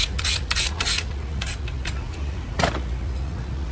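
Hand ratchet wrench clicking in quick, even strokes on the winch fairlead's mounting bolts, stopping about a second in; a few scattered clicks and one louder knock follow.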